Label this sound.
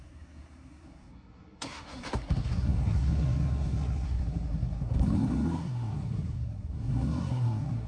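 motorcycle engine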